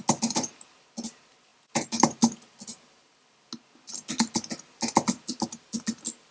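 Typing on a computer keyboard: quiet keystroke clicks in several short bursts with pauses between them, each burst a word being typed and entered.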